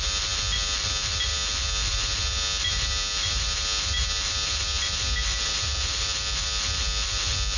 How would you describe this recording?
soundmap nrw: social ambiences/ listen to the people - in & outdoor nearfield recordings